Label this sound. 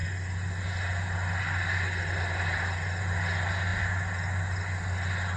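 machine hum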